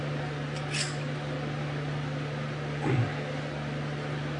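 Steady low hum of workshop room tone, with a light click about a second in and a soft low knock about three seconds in as dies are snugged into a hand-held hydraulic tube-flaring tool.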